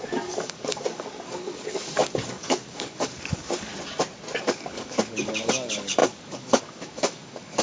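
Small steel diesel fuel-injection-pump parts, the plunger and its barrel, clicking and clinking in the hands as they are fitted together, with many irregular sharp taps. A brief wavering call comes in about five and a half seconds in.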